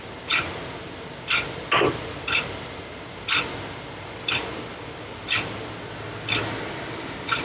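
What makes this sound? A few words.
clock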